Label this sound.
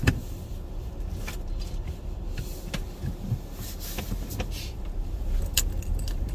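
car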